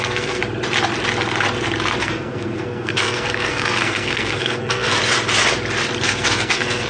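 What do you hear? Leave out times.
Aluminum foil crinkling and rustling in irregular bursts as it is folded and pressed down around a pie pan, over a steady low hum.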